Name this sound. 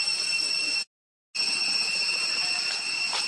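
insects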